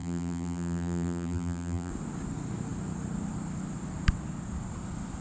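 Steady high-pitched chirring of insects over a low rumble, with one sharp click about four seconds in.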